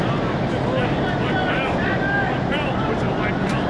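Several people talking in the background over a loud, steady low rumble of outdoor noise.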